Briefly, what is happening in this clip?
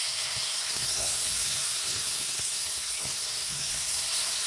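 Fish pieces, rubbed with salt and turmeric, frying in hot oil in a karai: a steady sizzle.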